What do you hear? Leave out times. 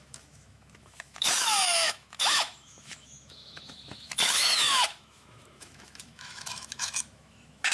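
Handheld electric drill/driver run in several short bursts.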